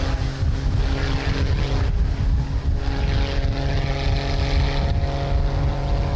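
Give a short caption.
Aerobatic monoplane's piston engine and propeller running overhead.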